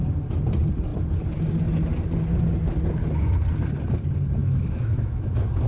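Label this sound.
toboggan sled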